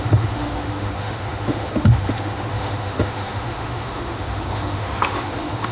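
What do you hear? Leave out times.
Scattered light clicks and taps of small tools and phone parts being handled during an iPhone screen repair, over a steady low hum.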